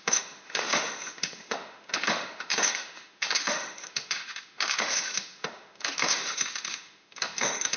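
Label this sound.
ammunition loading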